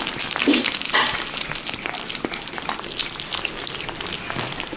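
Kittens eating wet cat food from small plates: faint, scattered wet chewing and smacking clicks, with a slightly louder click under a second in.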